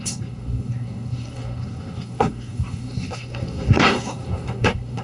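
Pages of a children's picture book being handled and turned: a few short papery rustles, the loudest about three and a half seconds in.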